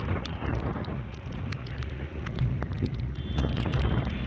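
Wind rushing over the microphone of a moving motorcycle, with engine and road rumble underneath and many scattered sharp ticks.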